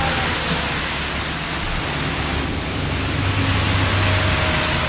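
Street sweeper truck running, a loud steady rushing noise over a low engine hum.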